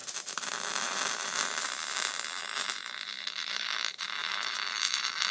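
Arc welding a steel truss onto a Dana 60 axle housing: the arc strikes right at the start and runs as a steady crackling sizzle while a bead is laid, with a brief break about four seconds in.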